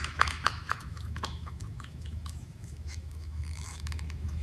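Small spoon working wet pigmented paper pulp in the palm of a hand: a quick run of small wet clicks and squishes that thins out after about a second and a half, leaving only faint ticks.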